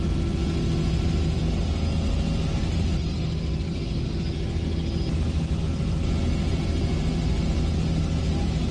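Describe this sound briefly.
Helicopter engine and rotor droning steadily, heard from inside the cabin in flight.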